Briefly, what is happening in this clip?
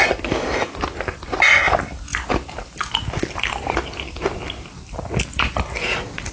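Close-miked mukbang eating of lontong padang in gulai curry sauce: wet chewing and crunching of mouthfuls with red crackers mixed in, with slurps and a metal spoon clinking and scraping on the plate in scattered sharp clicks.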